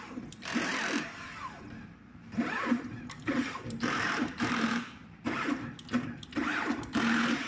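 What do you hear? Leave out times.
NeoDen N4 pick-and-place machine running.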